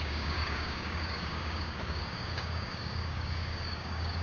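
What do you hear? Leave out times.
Insects trilling steadily in one continuous high-pitched tone, over a low steady rumble.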